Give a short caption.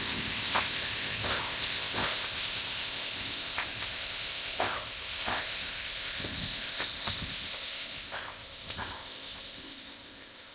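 Steam locomotive venting steam with a loud hiss from around its cylinders.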